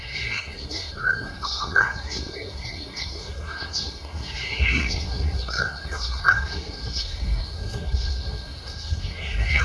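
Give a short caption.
Wild birds singing: short fluty whistled phrases of black-naped orioles, a pair calling back and forth, over continuous high chirping of small birds.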